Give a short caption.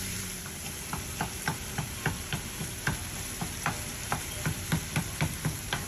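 Ground meat sizzling in a nonstick skillet as it is stirred and broken up, with scrapes and sharp taps of the spatula against the pan.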